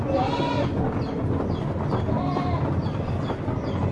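Animal calls: one drawn-out call about half a second in and another about halfway through, over a steady low background noise.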